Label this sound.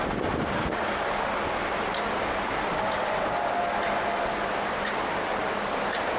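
footsteps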